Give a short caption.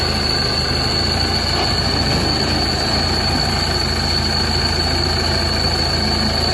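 LEHMAN ZL936 wheel loader's diesel engine running and revving under hydraulic load as it scoops sand and lifts the bucket, its pitch rising and falling several times over a steady low drone, with a steady high whine throughout.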